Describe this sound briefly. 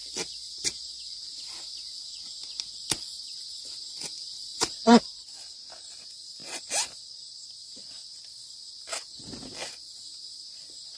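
Steady insect chorus, with scattered sharp clicks and knocks throughout.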